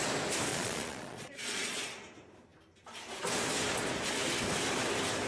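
Metal gates and panels of a bison handling alley banging and rattling. A loud bang at the start rings down, a smaller knock follows about one and a half seconds in, and another loud bang about three and a half seconds in rattles on before fading.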